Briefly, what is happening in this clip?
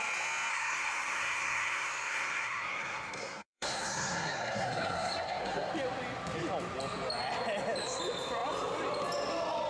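A basketball being dribbled on a hardwood gym floor during a pickup game, with repeated thuds echoing in a large hall.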